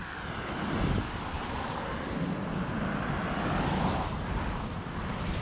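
A car driving past on the road: a smooth rush of tyre and engine noise that swells, is loudest about three and a half seconds in, then fades away.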